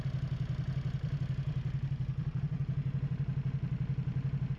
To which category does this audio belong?
Sound effects > Other mechanisms, engines, machines